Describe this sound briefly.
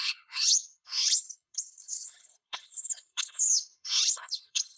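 Baby macaque screaming and crying.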